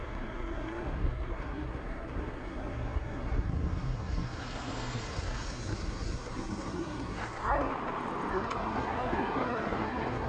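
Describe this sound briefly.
Riding an eMOVE Roadrunner electric bike: wind rushing over the microphone.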